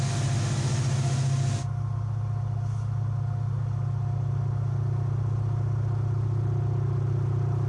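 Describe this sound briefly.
Diesel-electric locomotives hauling a loaded coal train, their engines running under power as a deep, steady drone.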